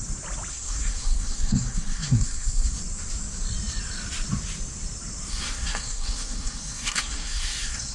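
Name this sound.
ambience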